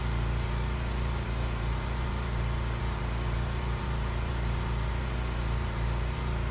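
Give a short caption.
Pressure washer running with a steady motor drone under the hiss of its water jet spraying a wooden fence.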